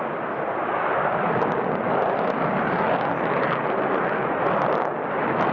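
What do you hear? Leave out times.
Boeing F/A-18F Super Hornet jet fighter roaring through a display flight with its twin turbofans.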